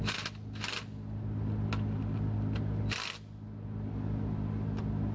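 Cordless ratchet run in several short bursts, snugging up the connecting-rod cap bolts on a Cummins ISX diesel before they are torqued, over a steady low hum.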